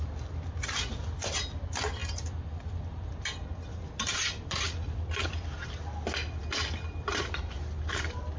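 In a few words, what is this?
gardening work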